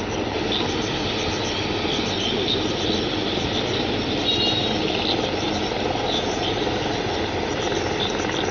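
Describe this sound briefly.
Jet engines of an Airbus A321 airliner running steadily as it moves along the runway for takeoff.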